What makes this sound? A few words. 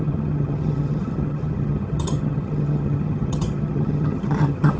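computer mouse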